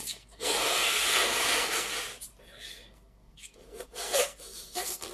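A long white modelling balloon being inflated: a long rush of air for about a second and a half, then softer rubbing and scraping of the taut rubber as it is handled.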